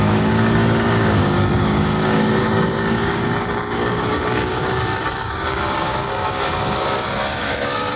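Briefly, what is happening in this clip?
Yamaha R15M's 155 cc single-cylinder engine running under way at riding speed, over a constant rush of wind and road noise.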